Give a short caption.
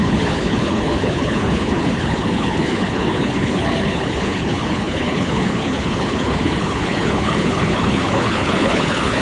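Ocean surf breaking and churning around pier pilings: a loud, steady rumble with no distinct single crashes.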